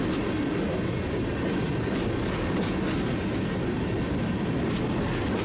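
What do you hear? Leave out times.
Empty tank cars of a freight train rolling past close by: a steady rumble of steel wheels on the rails, with scattered clicks as the wheelsets pass over rail joints.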